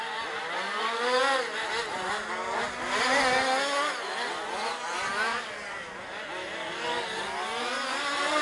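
Two-stroke petrol engines of 1/5-scale RC off-road buggies, among them a TLR 5ive-B with an MRCP Racing engine, revving up and down as they race the circuit, their pitch rising and falling. Louder near the end as a buggy comes close.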